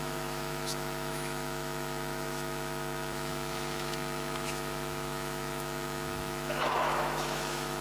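Steady electrical mains hum from the amplified sound system, between the call to prayer and the sermon. A short burst of noise comes about six and a half seconds in.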